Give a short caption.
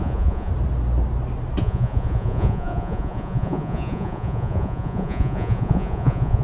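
Alexander Dennis Enviro500 MK2 Euro 3 double-decker bus's diesel engine heard from inside the lower deck, running low and steady.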